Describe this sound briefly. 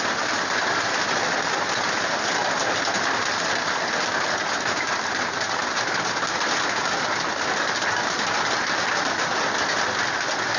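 Steady rain falling on the corrugated metal roof overhead and the wet ground around it.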